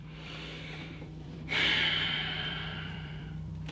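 A man breathes in softly, then lets out a long sigh that fades away over about two seconds.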